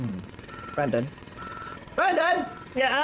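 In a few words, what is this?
reversing alarm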